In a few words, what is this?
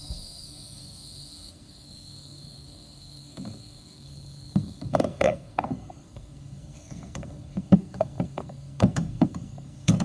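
insects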